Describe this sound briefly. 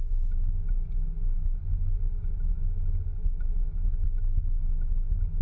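Land Rover Discovery 2 driving over a rough dirt track, heard from a camera on the outside of the body beside the front wheel: a steady low rumble of engine and tyres.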